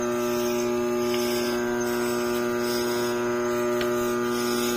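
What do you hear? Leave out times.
A steady electrical hum with a stack of evenly spaced overtones, unchanging in pitch and level, with a faint knock or two.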